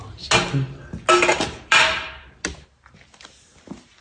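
A spirit level being handled and set down on a concrete subfloor: three sharp knocks, the last and loudest about two seconds in with a brief ring, then a light click.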